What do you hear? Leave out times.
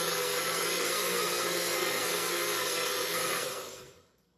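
Countertop blender with a glass jar running at a steady speed, blending a liquid coquito mixture.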